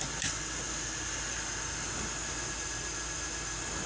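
A patch cable's 3.5 mm plug clicking into a Eurorack module jack: a faint click, then one sharp click just after, followed by faint room tone.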